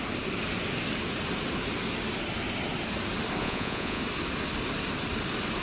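Steady rush of creek water pouring over a waterfall, an even, unchanging wash of sound.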